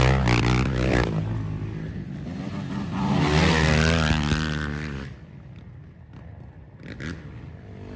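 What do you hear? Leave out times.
Race ATVs (quads) passing one after another at speed, each engine note swelling and fading as it goes by.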